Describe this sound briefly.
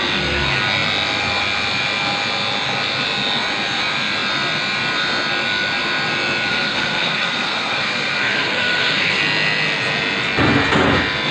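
Electric dog clippers running steadily, shaving down a Shih Tzu's coat.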